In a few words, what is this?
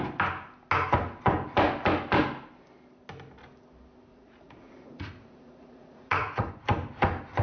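knife chopping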